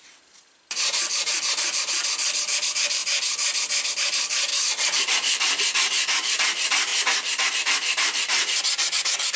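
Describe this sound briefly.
Steel being worked by hand.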